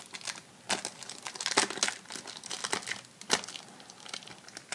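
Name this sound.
plastic wrap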